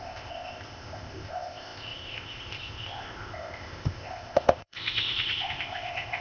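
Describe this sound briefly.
Birds calling: a short low note repeated again and again.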